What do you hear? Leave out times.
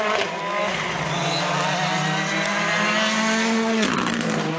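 Rally car engine running hard at high revs.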